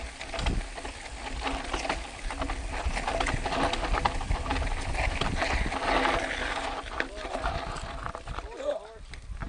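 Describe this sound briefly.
Mountain bike rolling down a dirt and gravel singletrack: tyres crunching over the ground and the bike rattling over bumps, with wind on the microphone.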